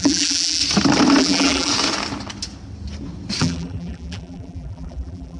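Grit tipped and shaken out of a round metal bowl into a plastic tub, a rushing, rattling pour lasting about two seconds. About a second later comes a single sharp knock as the metal is set down.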